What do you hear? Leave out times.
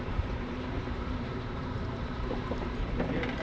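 Indistinct chatter of people talking over a steady low hum, with a few small clicks.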